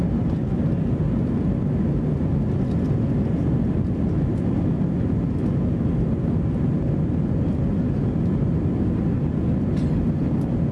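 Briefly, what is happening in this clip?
Steady low rumble of an Airbus A320's engines and rushing air, heard inside the passenger cabin during the climb after takeoff, with a faint steady hum above the rumble.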